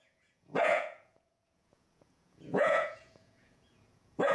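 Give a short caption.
Border Collie puppy barking repeatedly.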